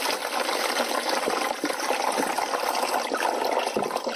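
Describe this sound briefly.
Sulfuric acid electrolyte pouring and splashing out of an upturned 12-volt lead-acid car battery into a plastic tub as the old acid is drained.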